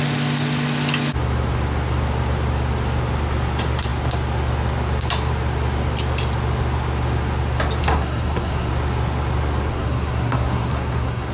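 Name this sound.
frying pan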